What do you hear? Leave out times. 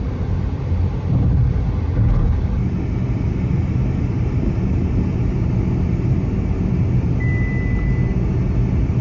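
Steady low road and engine rumble heard inside a moving car's cabin.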